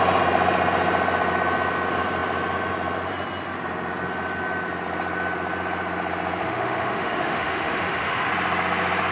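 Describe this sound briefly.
Farm tractor's diesel engine working steadily under load while pulling a plough, growing louder as it comes closer.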